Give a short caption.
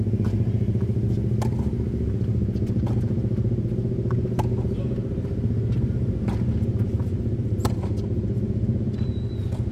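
A steady low mechanical rumble, like a motor running, throughout.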